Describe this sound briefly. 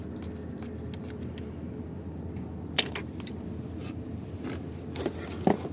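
Scattered small clicks and scrapes from the plastic housing, wires and terminal screws of a chilled-water temperature-sensor junction box being worked by hand and with a small screwdriver.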